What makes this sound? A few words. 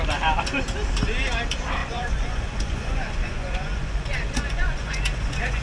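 boat engine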